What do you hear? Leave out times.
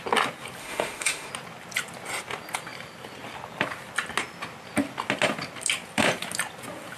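Mouth sounds of someone eating chicken curry and polao rice by hand: chewing and biting, with scattered sharp clicks and crunches at an irregular pace.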